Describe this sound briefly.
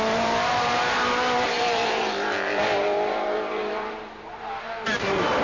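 Racing car engines at full throttle, pulling hard through the gears, their pitch climbing and dropping with each shift.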